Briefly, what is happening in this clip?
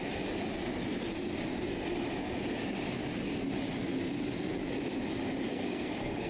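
PKP class ST44 (M62-type) diesel locomotive hauling a freight train.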